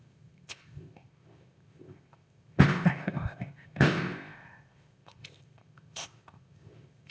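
Baby sucking on a bottle: scattered wet mouth clicks and smacks, with two louder noisy bursts about two and a half and three and a half seconds in.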